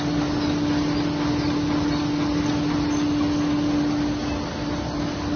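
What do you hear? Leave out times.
Meccanotecnica Aster 180 book-sewing machine running steadily: a continuous mechanical hum with a constant tone.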